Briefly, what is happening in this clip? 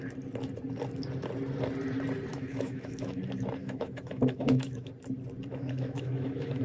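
Wet chalk coated in clay paste being bitten and chewed close to the mouth: a dense run of crisp crunches and sticky, wet mouth sounds. Under it runs a steady low hum.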